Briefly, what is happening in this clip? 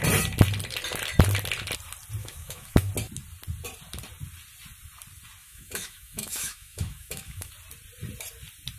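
Curry leaves, dry red chillies and mustard seeds sizzling and spattering in hot oil in a kadai, stirred with a metal spatula that scrapes and taps the pan: the tempering stage of lemon rice.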